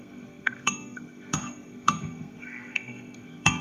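Steel spoon clinking against a glass tumbler as spoonfuls of squash are measured and tipped in: about five light, ringing clinks, the loudest near the end.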